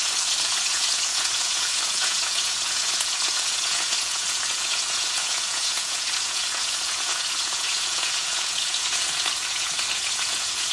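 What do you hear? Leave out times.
Beef strips sizzling steadily in hot oil in a stainless-steel skillet while metal tongs turn them.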